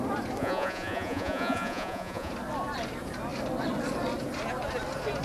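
Indistinct voices of players and spectators talking and calling out across an open playing field, with a few raised calls about a second or two in, over steady background noise.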